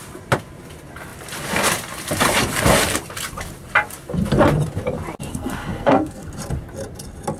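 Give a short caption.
Blacksmith working hot iron in a leg vise.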